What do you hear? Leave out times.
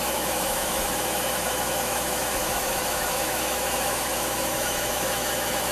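Bandsaw running steadily while resawing a board about eight inches wide, the blade cutting along the length of the board; a constant hum with a steady whine over a noisy hiss.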